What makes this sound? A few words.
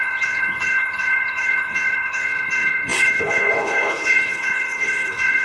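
train horn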